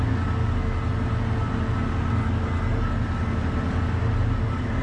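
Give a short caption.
A John Deere 7600 tractor's diesel engine running, heard from inside the cab, with a PTO-driven batwing rotary mower attached.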